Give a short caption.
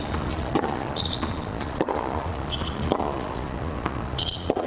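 Tennis rally on a hard court: sharp racket strikes and ball bounces in a quick irregular rhythm.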